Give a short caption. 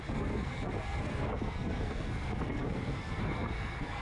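Steady wind noise buffeting an action camera's microphone on a road bike riding at about 20 to 27 mph, a dense low rumble with no pauses.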